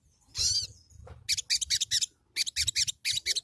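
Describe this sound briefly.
Young brown-throated sunbird (sogon) singing: bursts of fast, high-pitched twittering chatter with short pauses between them.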